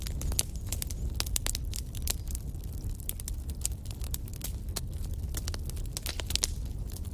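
Fire burning in a fireplace, crackling with irregular sharp pops over a low steady rumble; one louder pop comes near the end.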